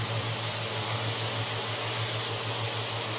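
RS-612A automatic plastic parts assembly machine running: its vibratory feeder bowls hum steadily with a pulsing low drone, under a loud, even hiss that cuts off at the very end.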